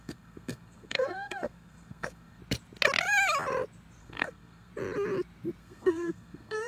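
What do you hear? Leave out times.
Red fox whining and chattering in a long run of short, wavering high calls with brief gaps between them as it is stroked.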